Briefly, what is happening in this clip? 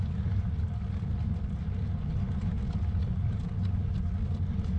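Steady low rumble of wind and road noise on the microphone of a camera travelling up a hill road, with a few faint clicks.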